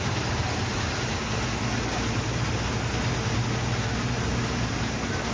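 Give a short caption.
Bus engine running steadily under way, with a low hum over constant road and rattle noise, heard from inside the moving bus.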